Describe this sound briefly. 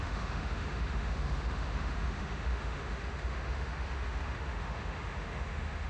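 A steady low rumble.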